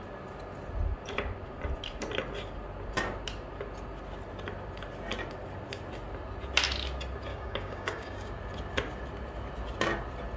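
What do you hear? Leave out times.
Plastic parts of a BV20 note acceptor being handled and fitted together: scattered, irregular clicks and taps.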